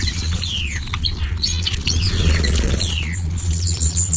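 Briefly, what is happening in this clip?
A flock of aviary finches, zebra finches among them, chirping and calling: many short overlapping chirps, with high thin twittering off and on, over a steady low rumble.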